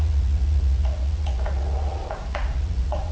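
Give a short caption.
Hex key and small screws clicking and ticking against a motorcycle windscreen's plastic mounting bracket as the screen bolts are tightened, in scattered sharp clicks.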